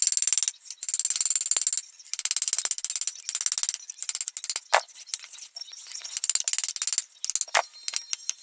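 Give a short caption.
Metal-on-metal clicking and rattling from the steel ball-ended handle parts of a 1938 Reed vise being worked against its cast-iron body. It comes in repeated bursts of rapid clicks, with short pauses between them.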